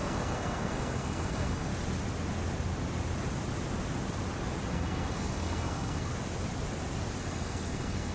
Hong-Kong::WanChai noisy neon by night, 2007
广东, 中华人民共和国/China